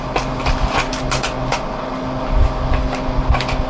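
Small desk fan running with a steady hum and a light whoosh of air, with faint clicks and taps here and there.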